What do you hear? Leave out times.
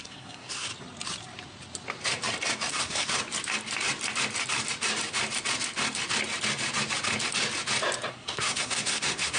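Raw green banana being grated on a stainless-steel box grater: rapid back-and-forth rasping strokes, broken by a few short pauses.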